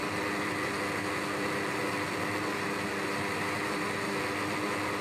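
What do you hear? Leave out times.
Electric blender running steadily at full speed, its motor hum with a few constant tones and the swish of a thick milky liquid churning in the jar as bread, milk and ground dry fruit are blended smooth.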